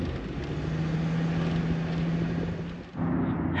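Engine and road noise inside the cab of a 28 ft Coachmen Leprechaun motorhome driving on paved road, with a steady low drone in the middle. The sound cuts off abruptly about three seconds in.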